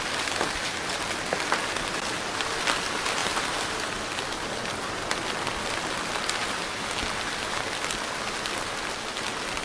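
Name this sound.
rain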